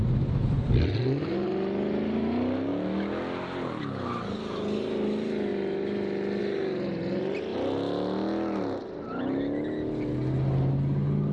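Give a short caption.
Chrysler 300 sedan doing a burnout.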